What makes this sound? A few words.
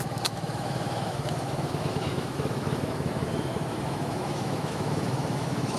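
ambient noise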